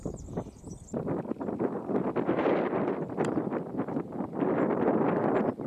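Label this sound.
warbler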